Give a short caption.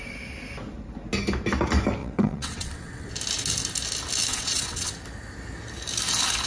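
Liquid poured from a glass measuring jug into a steel pot of tomato sauce.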